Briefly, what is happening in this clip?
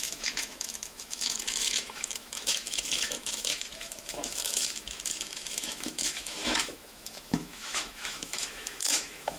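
Honeycomb beeswax sheet crackling and rustling under the fingers as it is rolled tightly around a wick, a dense run of small irregular crackles and clicks.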